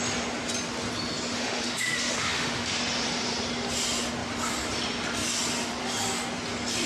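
Seated cable row machine in use: metal clinks and rattles from the handle and cable hardware as it is pulled and let back, over a steady low hum. The sharpest clinks come about one and a half seconds in and again near the end.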